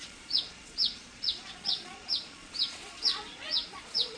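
A bird calling steadily: a short, high, falling note repeated evenly a little over twice a second, with fainter, lower calls in the middle.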